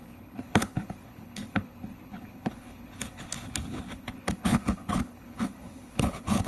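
The last security seal on a cardboard box being cut, and the box handled. Scattered scrapes, rubs and sharp clicks of cardboard and tape, with a sharp click about half a second in and more activity in the second half.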